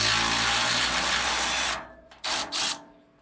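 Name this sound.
power tool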